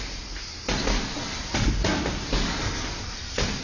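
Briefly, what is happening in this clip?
Boxing sparring: a handful of irregular thuds and slaps of gloved punches landing, with feet shuffling on the ring canvas.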